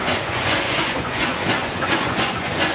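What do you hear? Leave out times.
Steam tank locomotive 656 working slowly past, with rhythmic chuffing and knocking and hissing steam venting at the cylinders.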